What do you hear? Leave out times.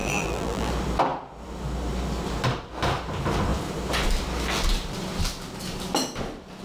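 Kitchen cupboard doors and dishes knocking and clattering as breakfast things are got out: a string of separate clicks and knocks.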